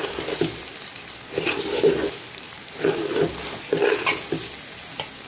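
A metal spoon stirs and scrapes raw polao rice through hot oil and fried onions in a cooking pot, with the rice frying underneath. The scraping strokes come irregularly, about once or twice a second.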